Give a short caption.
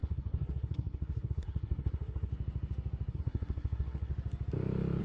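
Yamaha scooter engine idling with an even, rapid pulse.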